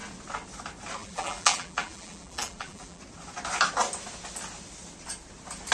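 Needle-nose pliers clicking and scraping against thick steel tensioning wire as an eye is twisted into the wire's end: a series of irregular light metallic clicks.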